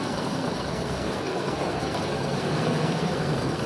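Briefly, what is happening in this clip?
A tram passing close by on a city street, with steady traffic noise.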